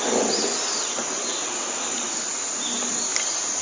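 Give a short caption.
Steady high-pitched insect chorus from the wooded shore, with a few faint short chirps over it.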